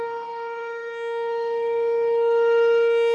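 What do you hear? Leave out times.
Outdoor civil defense warning siren sounding its monthly test: one steady, unwavering tone, slowly swelling and fading in loudness.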